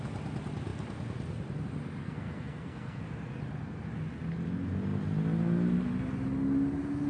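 Diesel engine of a loaded homemade 4x4 plantation hauler built on a Mitsubishi PS100 truck chassis, running with a rapid diesel clatter, then revving up about halfway through, its pitch rising twice as it works under load.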